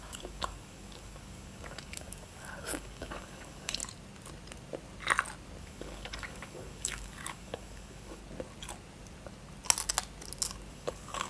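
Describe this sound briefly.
Close-up eating sounds: a person biting and chewing shrimp, with wet mouth noises and irregular short clicks and crunches.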